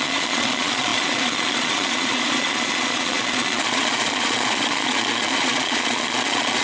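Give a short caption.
Vertical milling machine running.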